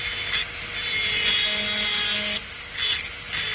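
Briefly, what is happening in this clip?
Dental handpiece with a long thin fissure bur cutting dry into a model incisor: a hissing high whine that grows louder and grinds in short stretches each time the bur bites, its pitch sagging under the load, between lighter spinning.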